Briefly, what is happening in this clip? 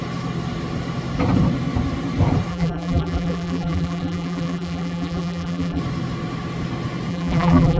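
Bambu Lab X1C 3D printer running a print: a steady hum.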